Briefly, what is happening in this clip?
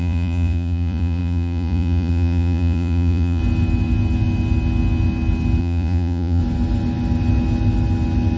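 Airliner engines heard from inside the cabin while climbing after takeoff: a steady low rumble with several steady humming tones on top.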